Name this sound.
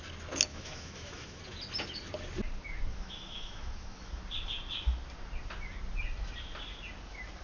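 hammer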